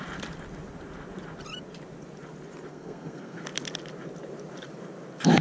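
A few light clicks over a steady background hiss, then one loud, sharp thump about five seconds in.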